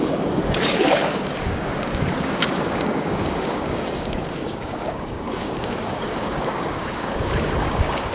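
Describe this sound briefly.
Ocean surf washing around a wading angler, with wind buffeting the microphone.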